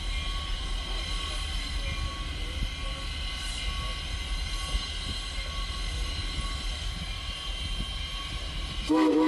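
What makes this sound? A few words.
steam train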